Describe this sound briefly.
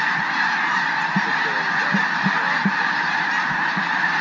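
A huge flock of snow geese calling in a dense, continuous chorus of honks as they fly overhead.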